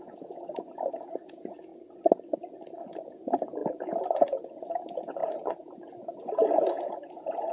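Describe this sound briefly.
Underwater ambience heard through a camera housing: a muffled, rushing wash of moving water with scattered faint clicks and crackles.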